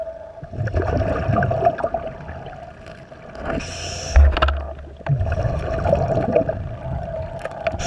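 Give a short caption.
Underwater hull cleaning.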